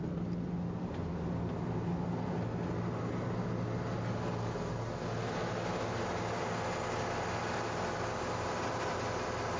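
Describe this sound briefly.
Roots-blown 16-cylinder EMD 16-567CCL two-stroke diesel of a single-screw tugboat running steadily under way.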